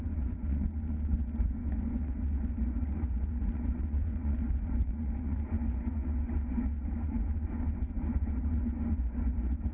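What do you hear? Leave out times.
Steady wind rumble on the microphone of a camera riding on a moving bicycle, heaviest in the low end.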